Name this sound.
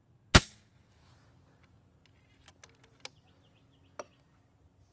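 air rifle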